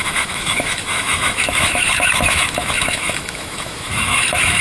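Baitcasting reel being cranked while reeling in a hooked fish, with irregular clicks and knocks of hands and reel over a wash of wind and water, busiest about two seconds in and again near the end.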